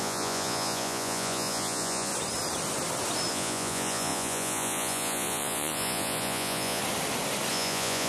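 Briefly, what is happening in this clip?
Ocean surf rushing and breaking over the rocks, a steady wash of noise.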